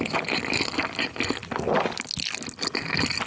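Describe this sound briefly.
Close-miked eating of saucy jjapaghetti with seafood: wet slurping of noodles and chewing with the mouth full.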